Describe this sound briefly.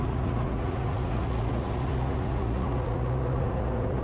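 Steady drone of a car engine on the move, with wind rushing over the microphone.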